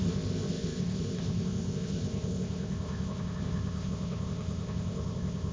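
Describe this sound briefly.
Turbocharged Nissan Hardbody pickup's engine idling steadily, heard close up from the open engine bay.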